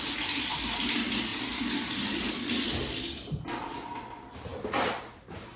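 Kitchen faucet running with hands being rinsed under the stream, a steady splashing rush that breaks up and stops near the end.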